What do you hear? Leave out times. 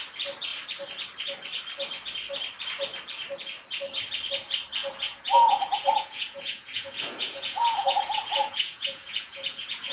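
Outdoor animal ambience. A rapid, even insect-like chirring runs through it.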